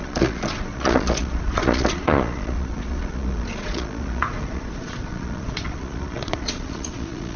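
Sticky homemade slime being squeezed, stirred and pulled by hand in a plastic tub: soft wet squishes and sharp sticky smacks, the loudest about two seconds in, sparser later. The slime is still sticky and has not yet set.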